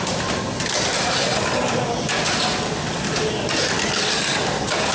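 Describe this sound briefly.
Tamiya Mini 4WD cars running on a plastic multi-lane track: small electric motors buzzing steadily, with repeated plastic clacks as the cars hit the lane walls, over faint crowd chatter.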